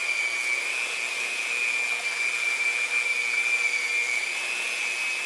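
Electric hand mixer running, its beaters churning cream cheese, sweetener and oil for a frosting. The motor's whine rises as it speeds up right at the start, then holds steady.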